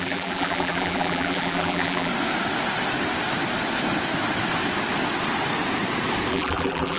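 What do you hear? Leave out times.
Steady rushing of fast-flowing floodwater, an even roar without breaks, with a faint tone underneath that slowly wavers up and down.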